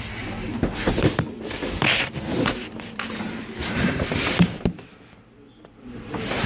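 Irregular knocks, clicks and rustling from hands and a moving phone camera handling the truck's dash, with a quieter spell about four and a half seconds in.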